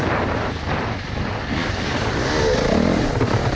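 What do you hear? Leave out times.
Dirt bike engine running under way, its revs rising and falling as the bike speeds up and slows, with occasional sharp knocks from the bike over rough ground.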